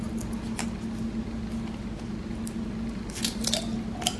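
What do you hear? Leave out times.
Plastic flip cap and foil seal of an ink bottle being handled and peeled off.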